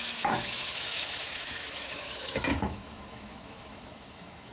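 Water and oil sizzling and spitting hard in a hot frying pan of pan-fried pork buns (sheng jian bao) just after cold water has been added. There is a ringing clink about half a second in, and another clink near the three-second mark as the glass pan lid goes on, after which the sizzle is muffled and quieter.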